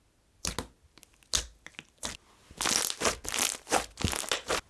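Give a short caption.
Thick slime with foam beads and softened clay mixed in, squeezed and poked by hand, giving irregular sticky pops, crackles and crunches.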